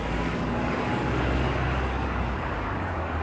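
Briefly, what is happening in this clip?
Road traffic.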